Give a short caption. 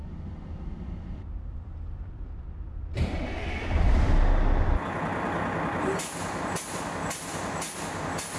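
Fire engine's diesel engine running while the brake pedal is pumped.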